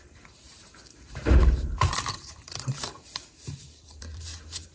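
Plastic casing of a Volkswagen flip-key remote being worked apart by hand. There is a rustling scrape about one and a half seconds in, ending in a sharp click as the back piece comes loose, then a few light plastic clicks.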